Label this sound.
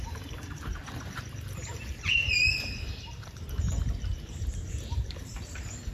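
bird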